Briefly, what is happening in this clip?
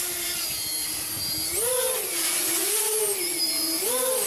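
A 345 mm tricopter's electric motors and propellers whining in flight, the pitch rising and falling over and over with the throttle.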